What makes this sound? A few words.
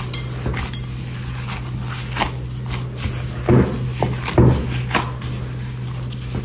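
plastic bag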